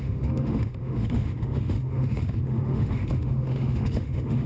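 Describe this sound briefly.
Speedboat engine running at speed, a steady low drone under the rush of wind and water.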